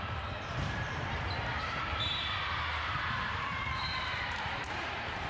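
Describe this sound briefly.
Indoor court game sounds: sneakers squeaking on the gym floor and a ball bouncing, with players' voices in the echoing hall.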